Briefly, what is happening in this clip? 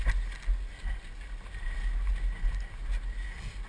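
A mountain bike ridden over a rough, stony trail, heard from a helmet-mounted camera: wind buffets the microphone throughout, with scattered knocks and rattles as the bike hits rocks.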